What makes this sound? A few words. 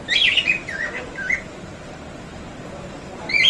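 parrot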